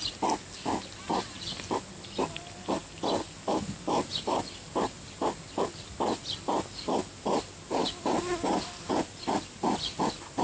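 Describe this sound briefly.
European hedgehogs eating from a glass bowl.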